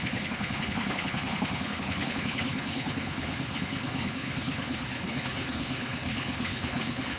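1981 Harley-Davidson Shovelhead V-twin engine idling steadily with its new camshaft. The engine still has the small tick that the new cam did not cure, which the owner traced to worn rocker arm bushings.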